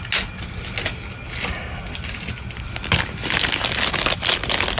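Plastic packaging crinkling and rustling in a child's hands, getting busier from about three seconds in, after a single sharp click just after the start.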